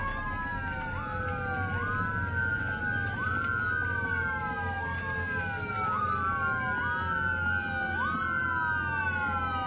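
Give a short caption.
Several fire engine sirens wailing at once and out of step with each other. Each one sweeps quickly up, holds briefly.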